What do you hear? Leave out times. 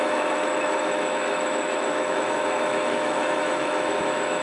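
Radio-controlled Yak-12R model plane running on the bench: the propeller spins with a steady whir, mixed with the simulated engine drone from the model's sound module.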